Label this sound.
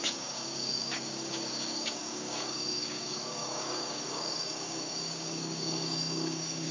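cricket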